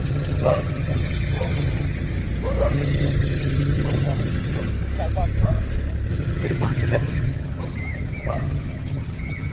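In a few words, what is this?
wind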